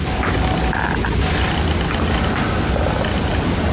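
A glass sliding door being opened: a few sharp clicks and a low rolling rattle along its track. Short runs of rapid, pulsed chirping come at the start and again about a second in.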